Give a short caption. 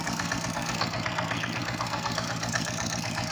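Single-cylinder diesel engine of a two-wheel walking tractor running steadily under load with a fast, even chug, pulling a plough through a flooded rice paddy.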